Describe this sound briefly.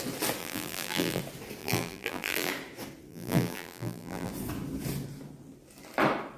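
Cardboard product box being opened by hand: irregular rustling and scraping of cardboard and packaging, with sharp clicks and knocks.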